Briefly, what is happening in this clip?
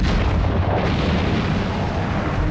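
Heavy naval gunfire and shell explosions in a continuous rumble, beginning with a sudden loud blast.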